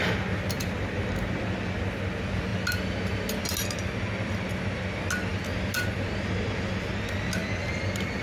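Sharp metal clinks as a steel tool knocks against the steel barrel of a hydraulic cylinder jack at its open end: about five, spread from about three to six seconds in, a few with a short ring. A steady low hum runs underneath.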